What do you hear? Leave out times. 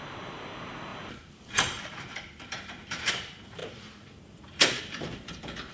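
Doors being worked.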